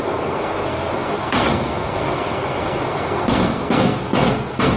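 Rubber mallet striking a steel CPP center crossmember to drive it up into the truck frame. One sharp blow about one and a half seconds in, then four more blows about half a second apart near the end.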